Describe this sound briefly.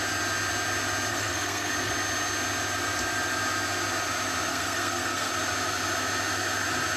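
Steady hiss with a faint, constant high whine and low hum, like a fan or other small machine running in the room.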